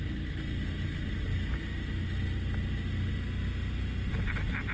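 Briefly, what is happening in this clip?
ATV engine running steadily under way.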